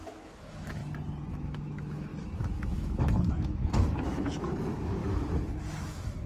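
A road vehicle's engine running nearby with a steady low hum, growing louder for a couple of seconds around the middle, with a few light clicks.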